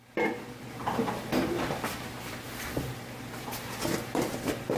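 Kitchen handling noises: irregular clinks and light knocks of containers and utensils being picked up and set down on the counter.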